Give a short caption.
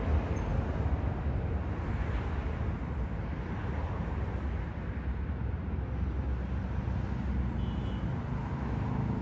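Steady city street traffic noise.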